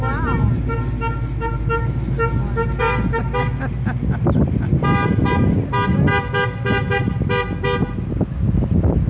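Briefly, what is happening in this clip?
Car horns honking over and over as a line of cars drives slowly past, with the low sound of their engines underneath. The honks come in bunches of short and longer toots.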